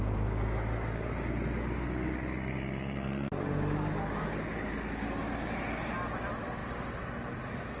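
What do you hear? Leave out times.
Road traffic: a motor vehicle's engine runs with a low, steady drone that rises slightly in pitch.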